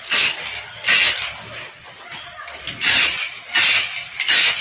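Aerosol spray paint can sprayed in five short hissing bursts onto a plastic scooter fender. There are two bursts in the first second or so, a pause, then three more in quick succession.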